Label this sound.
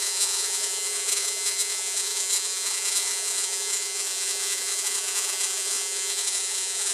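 electric drill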